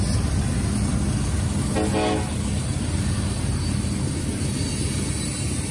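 Union Pacific freight train's diesel locomotives rumbling steadily as they pass and pull away, the sound easing slightly as they move off. A brief single horn toot sounds about two seconds in.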